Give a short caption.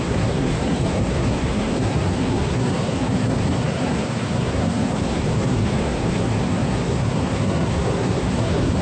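Water rushing steadily over the rocks of a waterfall and its rocky cascades, a constant even roar of whitewater.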